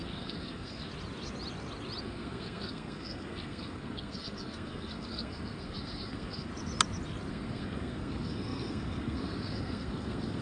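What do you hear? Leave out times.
Distant jet airliner taking off: a steady low rumble.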